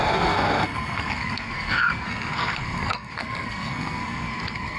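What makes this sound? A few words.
camping stove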